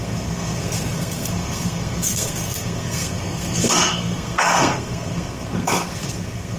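Kitchenware being handled: bowls, pot lids and utensils clink and knock a few times, with the loudest knocks about three and a half to four and a half seconds in, over a low steady hum.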